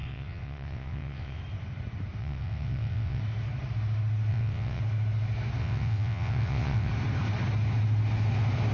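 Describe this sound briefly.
EMD WDP4D diesel locomotive passing close by hauling a DEMU passenger train.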